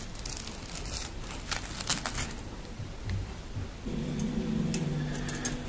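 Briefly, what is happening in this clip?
Metal vegetable peeler scraping strips of skin off a raw potato.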